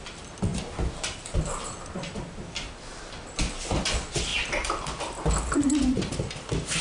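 Standard poodle whimpering with excitement while greeting and playing, over repeated scuffles and knocks.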